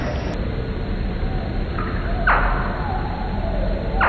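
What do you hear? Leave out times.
Hummingbird chirping.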